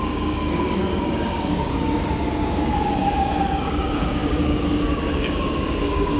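Lucknow Metro train pulling into the platform and slowing, its electric drive whining in tones that fall steadily in pitch over a continuous rumble of wheels on rail.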